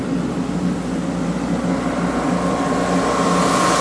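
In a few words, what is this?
excavator engine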